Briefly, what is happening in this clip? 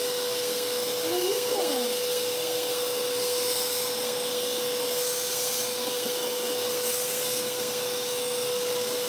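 Vacuum cleaner running steadily, a constant hum with an airy hiss of suction at the open end of its hose wand.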